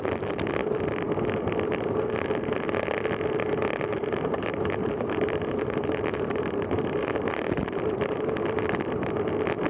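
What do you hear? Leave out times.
Road bicycle riding at about 20 mph: a steady rush of wind and tyre noise with a constant hum, and many small knocks and rattles from road bumps shaking the bike-mounted camera.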